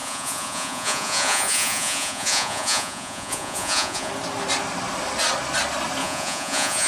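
Traffic noise from container trucks passing close: a steady hiss with short, sharp hisses about once a second, and a brief high squeal near the end.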